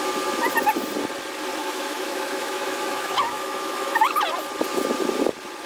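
A steady mechanical hum made of several fixed tones, with short whining calls that rise and fall in pitch about a second in and twice more near the middle.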